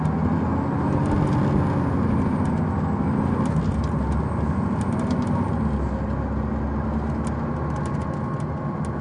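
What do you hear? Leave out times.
Detroit Diesel Series 60 engine of a 2002 MCI D4000 coach heard from on board, pulling away with its pitch rising and dropping through upshifts of the Allison automatic transmission.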